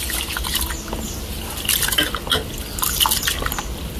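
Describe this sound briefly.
Hand swishing and rubbing broken wheat in water in a stainless steel pot, with scattered splashes and small clicks, as the grain is washed.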